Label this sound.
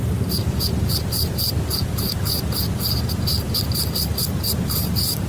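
paintbrush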